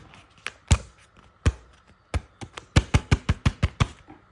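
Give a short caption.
Kraft-paper blind bags being handled, squeezed and torn open.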